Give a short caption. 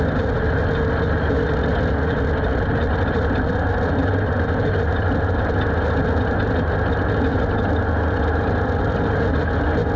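Ultra4 off-road race car's engine running hard at a steady high speed, about 55 to 65 mph, heard from on board with wind and dirt-track tyre noise. The sound is loud and even, with no gear changes or lifts.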